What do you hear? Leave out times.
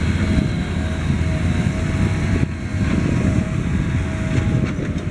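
Fendt Vario tractors' six-cylinder diesel engines working steadily under heavy load as they pull earth scrapers through soil, a continuous low drone.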